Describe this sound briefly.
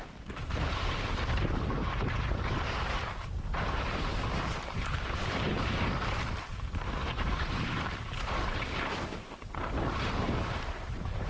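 Skis scraping and chattering over firm, icy, chunky snow, with wind buffeting the microphone.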